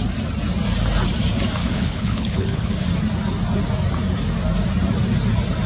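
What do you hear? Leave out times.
Steady chorus of insects: a continuous high-pitched trill at two pitches, over a low rumble, with a few short chirps late on.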